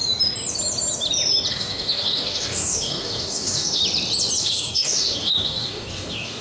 Avenue Achille Reisdorff, Uccle, Belgique - finally peace 4